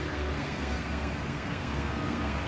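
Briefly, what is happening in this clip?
Heavy diesel dump trucks running past in traffic.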